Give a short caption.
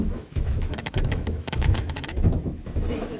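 Footsteps and handling noise going down a narrow staircase.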